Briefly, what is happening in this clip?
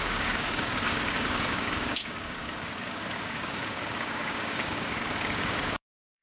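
Vintage tractor engines running steadily under load as they pull ploughs.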